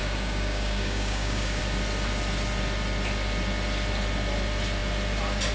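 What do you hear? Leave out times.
Steady hum and hiss of aquarium equipment, with air bubbling up from an airstone.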